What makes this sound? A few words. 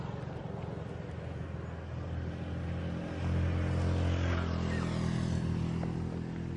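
vehicle engine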